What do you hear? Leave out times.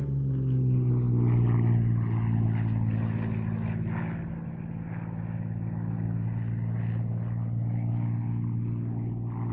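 Hispano Buchon's Rolls-Royce Merlin V12 engine in a flypast, running hard.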